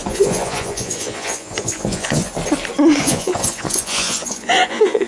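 A Chihuahua playing wildly, making a few short vocal noises amid scuffling on fabric and quick knocks.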